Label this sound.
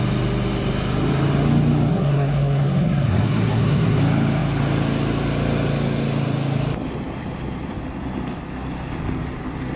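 boat engine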